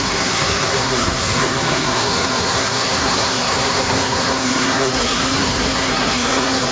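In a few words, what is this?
pressure washer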